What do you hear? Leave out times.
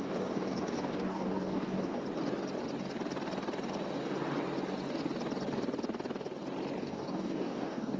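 Eurocopter Tiger attack helicopter ground-running on its wheels, its twin turboshaft engines giving a steady high whine under the rapid, even beat of the spinning main rotor.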